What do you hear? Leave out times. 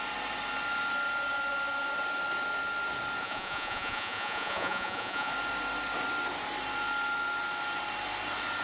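CNC cutting machine running: a steady high whine over a constant rushing machine noise.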